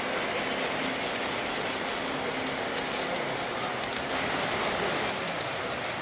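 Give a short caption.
Three-rail O-gauge model train cars rolling past on the layout's track: a steady, even rolling rattle with a faint motor hum beneath.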